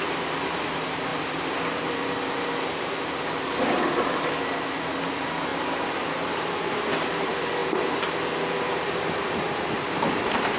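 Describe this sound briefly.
Daewoo crawler excavator's diesel engine running steadily while it digs soil, swings and loads a dump truck.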